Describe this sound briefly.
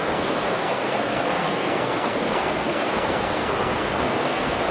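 River rapids rushing over rocks: a loud, steady rush of whitewater that does not change.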